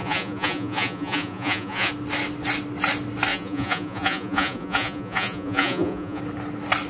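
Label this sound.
steel wool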